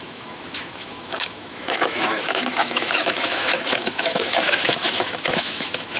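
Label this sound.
packaging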